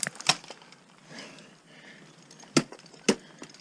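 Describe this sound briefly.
Ice axe picks and crampon points striking hard water ice during a steep lead climb.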